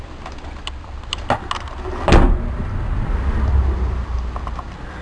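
Scattered clicks and knocks of movement and handling, with one loud thump about two and a half seconds in, followed by a low rumble.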